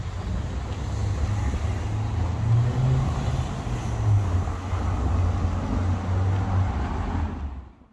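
Road traffic at a street junction: a steady low rumble of cars passing, swelling a couple of times, fading out at the end.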